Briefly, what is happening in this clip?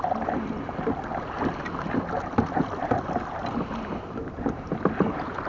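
Water splashing and sloshing along a kayak's hull as it is swung through quick, sharp turns by its rudder tiller.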